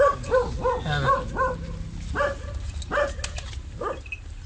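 A dog barking repeatedly in short barks: several in quick succession near the start, then single barks spaced about half a second to a second apart.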